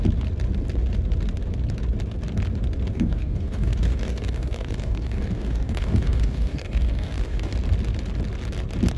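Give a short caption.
Car driving slowly, heard from inside the cabin: a steady low rumble of engine and tyres on the road, with scattered light knocks and rattles.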